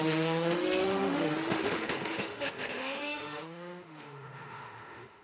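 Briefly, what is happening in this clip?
Drift car's engine heard from inside the cockpit, revving up and down in steps under throttle while the tyres squeal.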